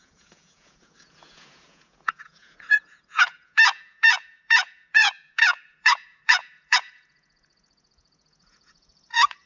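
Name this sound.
turkey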